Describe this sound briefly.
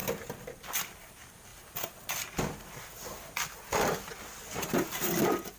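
A large stone being heaved into a steel wheelbarrow on sandy gravel: irregular knocks, scrapes and gritty crunches.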